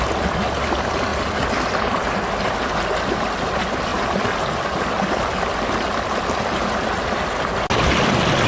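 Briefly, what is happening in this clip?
Shallow rocky stream rushing and splashing over stones in a steady, unbroken flow.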